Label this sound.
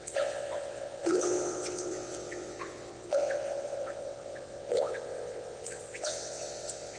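water drip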